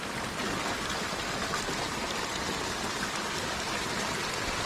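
Steady rush of a swollen, fast-flowing stream in monsoon floodwater.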